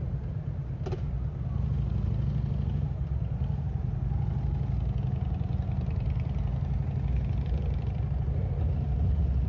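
Steady low rumble of street traffic, with one sharp click about a second in.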